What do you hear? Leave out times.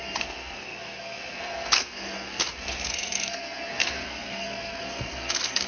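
Vacuum cleaner running over carpet with its brushroll mostly off, with a steady whine and hum. Frequent sharp clicks and rattles from grit and debris being sucked up through it.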